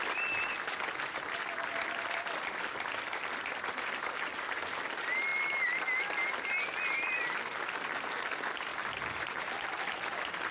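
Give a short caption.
Audience applauding, with a few short high gliding calls over the clapping.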